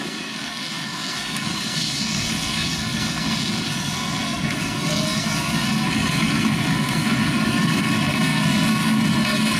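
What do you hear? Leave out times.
A vintage tractor's engine running steadily as it tows a trailed combine harvester through standing wheat, the combine's threshing machinery working.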